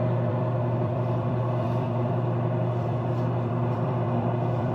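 A steady low mechanical hum made of several held tones, with a few faint soft rustles over it.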